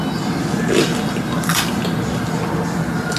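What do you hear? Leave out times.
Someone biting and chewing toasted bread: a few short crunches.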